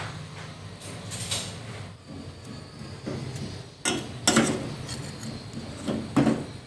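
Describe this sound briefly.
Metal ladle clinking and scraping against a stainless-steel saucepan while stirring a block of palm sugar with ginger in water.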